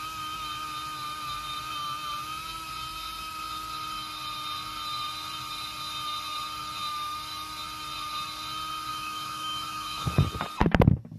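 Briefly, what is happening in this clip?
Pneumatic die grinder with a carbide burr cutting the aluminium exhaust port of a Mazda rotary engine's rotor housing.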